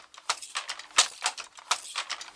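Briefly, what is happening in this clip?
Wooden handloom clacking steadily as it weaves.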